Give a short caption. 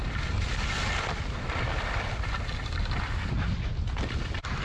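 Wind buffeting a GoPro Hero8's microphone while skiing fast downhill, mixed with skis scraping over hard-packed snow.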